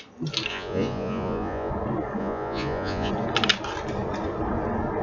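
Handling noise from a piece of jewellery held close to the microphone: a few light clicks and rustles, a cluster of them a little before three and a half seconds in, over a steady background hiss.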